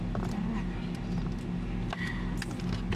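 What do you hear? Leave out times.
Idling car engine, a steady low hum heard inside the cabin.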